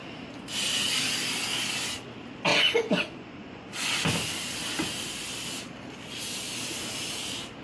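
Aerosol cooking-oil spray can hissing in three bursts of one to two seconds each as it coats a baking dish.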